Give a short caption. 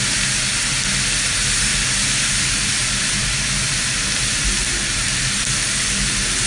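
Finely chopped garlic sizzling steadily in hot oil in a small pan, frying until it browns for a garlic tadka. Now and then a spoon clicks against the pan as it is stirred.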